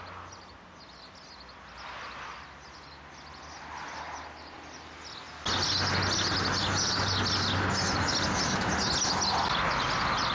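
Small birds chirping busily in rapid short notes over a faint outdoor background. About five and a half seconds in, the sound jumps louder, with a steady outdoor hiss and stronger chirping.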